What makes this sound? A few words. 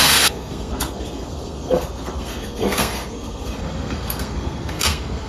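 cordless drill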